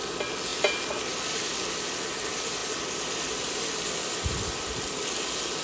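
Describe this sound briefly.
A thickening sauce sizzling and bubbling in a hot skillet while liquid is ladled in and a silicone whisk stirs it.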